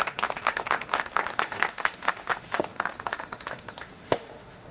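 A small crowd of spectators clapping, many quick, irregular claps that die away a little under four seconds in. A single sharp clap or knock follows a little after four seconds.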